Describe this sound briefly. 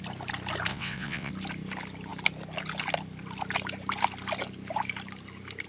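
A hand swishing and scrubbing a small plastic toy car in a basin of muddy water: irregular splashing and sloshing, over a steady low hum.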